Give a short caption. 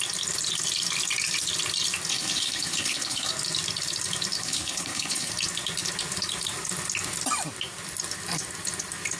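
Batter-coated kangkong and sweet potato leaves deep-frying in hot oil in a wok.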